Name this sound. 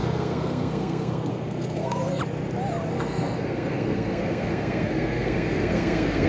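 vehicle engine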